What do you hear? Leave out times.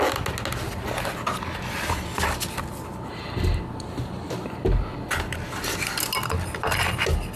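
Irregular scraping, rubbing and handling noises of hands working a zippered soft lens case and a camera lens with its plastic caps.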